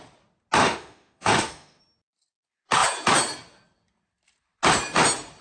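AR-15-pattern carbine firing eight semi-automatic shots in short strings: three spaced under a second apart, a quick pair, then three more near the end.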